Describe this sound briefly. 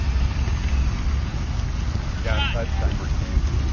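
Wind buffeting the microphone as a steady low rumble, with distant voices calling out now and then.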